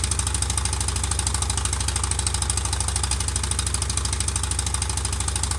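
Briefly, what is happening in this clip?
A vehicle engine running steadily with road noise while driving on a dirt track.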